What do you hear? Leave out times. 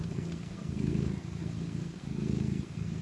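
Soft, continuous purring from a nursing cat and her kittens.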